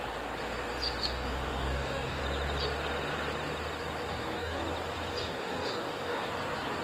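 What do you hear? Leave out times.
Insects trilling steadily in the background.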